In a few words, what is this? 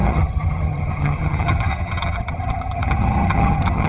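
race car engine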